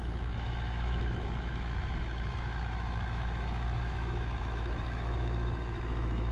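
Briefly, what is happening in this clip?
Farmtrac 6055 tractor's diesel engine running steadily under heavy load while it pulls a cultivator lowered to full depth through the soil.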